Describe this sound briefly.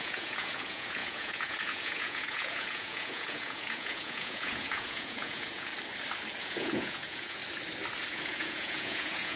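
Rainwater running and pouring as a steady rush: runoff splashing from roof spouts onto a wet concrete alley and flowing along the ground.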